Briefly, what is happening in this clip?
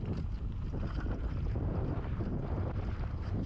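Wind buffeting the microphone of a bike-mounted action camera, mixed with a downhill mountain bike's tyres and frame rattling over a rocky dirt trail, loud and steady throughout.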